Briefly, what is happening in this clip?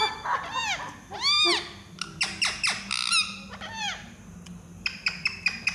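Pet green ring-necked parakeet vocalising.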